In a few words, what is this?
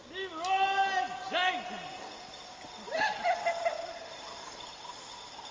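splash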